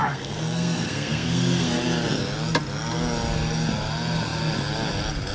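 A boat's motor running, its pitch rising and falling about once a second, with a single sharp click a little under two and a half seconds in.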